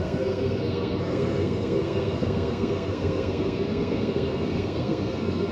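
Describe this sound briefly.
Running noise inside a moving metro train car: a steady rumble of wheels on the track, with a few faint steady whining tones over it.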